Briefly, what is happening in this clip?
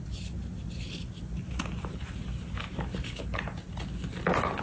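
Reformed gym chalk crumbling in the hands: a soft, gritty crackle of powder and small lumps.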